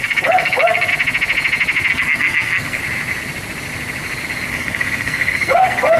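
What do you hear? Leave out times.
Dusk chorus of calling frogs.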